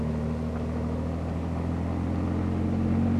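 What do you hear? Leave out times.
Bell 47-type light helicopter hovering low: its piston engine and rotor make a steady drone with a low hum.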